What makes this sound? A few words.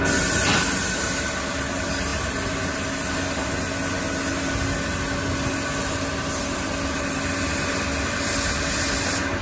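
spray gun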